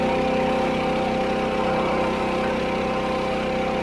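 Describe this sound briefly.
Monster Power Equipment 14 hp tractor-mounted leaf blower running, its gas engine and fan giving a steady whine over a rush of air as it blows leaves.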